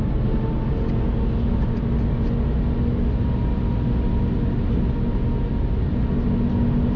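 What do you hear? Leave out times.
A tuned 2013 Audi TT RS's turbocharged 2.5-litre five-cylinder engine, heard from inside the cabin. The engine note falls as the car brakes hard from high speed for a corner.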